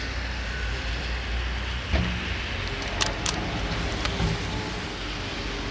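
Fukui Railway Deki 11 electric locomotive, fitted as a snowplough, moving off from the station: a steady low rumble with a knock about one and a half seconds in and two sharp high clicks a second later.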